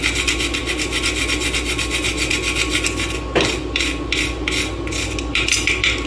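Whole nutmeg scraped against a small handheld stainless-steel nutmeg grater in quick, repeated rasping strokes, with a small knock partway through.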